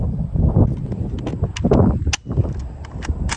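A rifle and its magazine being handled: a run of sharp metallic clicks and rattles, several close together in the second half, over low rustling handling noise.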